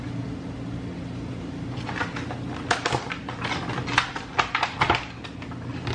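A steady low hum, with a quick run of sharp clicks and rattles about two to six seconds in.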